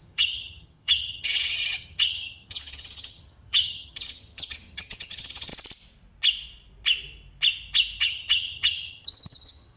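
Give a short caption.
Masteran recording of caged songbirds (cucak cungkok, domestic canary and ciblek, the bar-winged prinia) singing in dense, fast "roll speed" bursts: short phrases of rapid repeated trill notes and high chattering runs following one another with brief gaps.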